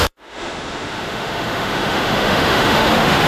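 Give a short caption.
Mountain stream rushing over a rocky cascade, a loud steady rush of water.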